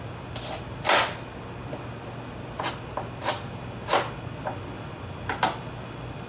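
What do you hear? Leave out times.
A kitchen knife knocking on a plastic cutting board as food is cut.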